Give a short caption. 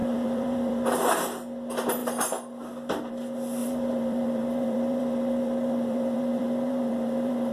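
A steady, loud electrical appliance hum with a fixed low pitch.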